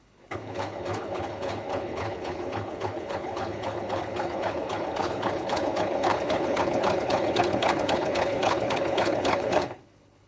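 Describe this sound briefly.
Domestic electric sewing machine stitching a straight seam.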